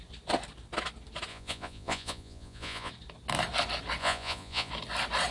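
Chef's knife cutting raw fish fillets into chunks on a plastic cutting board, the blade tapping and scraping the board in scattered strokes, then a quicker run of cuts about three and a half seconds in.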